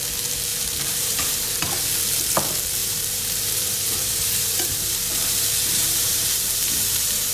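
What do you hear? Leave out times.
Vegetables and chickpeas sizzling in a hot cast-iron frying pan while a wooden spatula stirs them, with a steady hiss and an occasional click of the spatula against the pan.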